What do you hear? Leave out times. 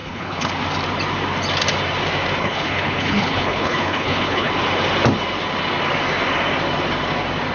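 Semi-truck diesel engine idling with a steady low hum.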